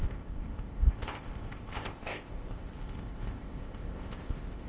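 Bicycle riding along a street: a steady low rumble of rolling and wind on the microphone, with a few short clicks and rattles about one to two seconds in.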